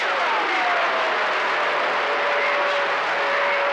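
CB radio receiver on channel 28 giving out steady band hiss between transmissions. About a quarter second in, a whistle glides down from a high pitch and settles into one steady tone that holds to the end.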